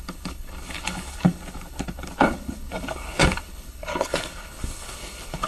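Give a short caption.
A pen assembly press and pen parts being handled: scattered small clicks and taps.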